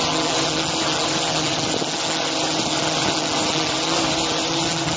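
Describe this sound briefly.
DJI Inspire 2 drone's motors and propellers running steadily in flight. It is a loud, even hum of several steady pitches over a strong hiss.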